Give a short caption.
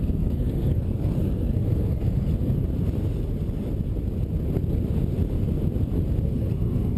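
Steady wind rush from the airflow over a hang glider in flight, buffeting the microphone of the wing-mounted camera as a low, even rumble.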